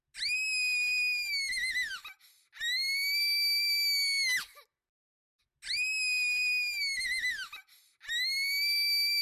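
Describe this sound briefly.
A girl's shrill scream, repeated over and over.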